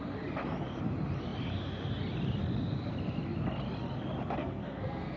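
Radio-controlled race cars' motors whining, the pitch rising again and again as cars accelerate past, with a few sharp knocks over a steady low rumble.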